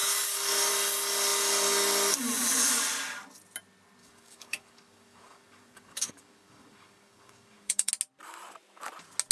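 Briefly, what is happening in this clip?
A 2x72 belt grinder running, with the steel tang of a tool forged from a ball-bearing race held against the belt: a steady loud grinding hiss over the motor's hum.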